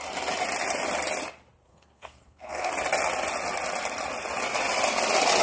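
Small electric motor and gears of a toy RC car whirring under throttle. It cuts out for about a second, then runs again and rises slightly in pitch near the end.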